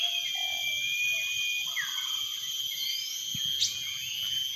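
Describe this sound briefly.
Small birds chirping: a run of short chirps and quick rising and falling call notes, over a steady high-pitched whine.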